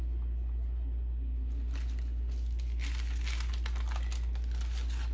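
Crinkly rustling of something light being handled, in a run of short bursts from about one and a half seconds in, over a steady low hum.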